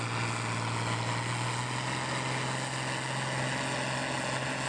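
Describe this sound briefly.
Repowered John Deere 4020 tractor's engine running hard under full load while pulling a weight-transfer sled, a steady drone for most of the run.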